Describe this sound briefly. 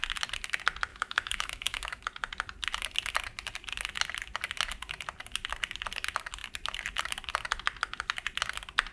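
Typing on a stock Keychron Q8 mechanical keyboard with Gateron G Pro Red linear switches, a steel plate and double-shot PBT OSA keycaps.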